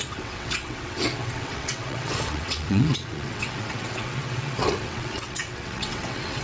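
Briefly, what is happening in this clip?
Two people eating saucy octopus and rice with their hands: wet chewing, lip-smacking and squelching of fingers in sauce, heard as many small irregular clicks. A steady low hum runs underneath.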